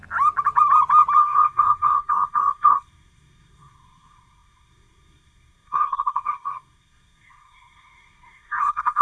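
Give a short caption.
Zebra dove (perkutut) singing: bouts of rapid, staccato cooing notes. It gives two long runs of about a dozen notes each, with a short run between them. A faint steady hum sits underneath.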